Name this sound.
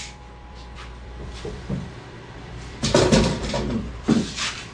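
knock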